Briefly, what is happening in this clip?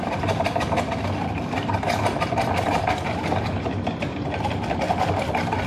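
Small whisk stirring a sauce of soy sauce, tomato paste and brown sugar in a bowl, with rapid rhythmic clicking and scraping of the tines against the bowl as the sugar is broken up and mixed in.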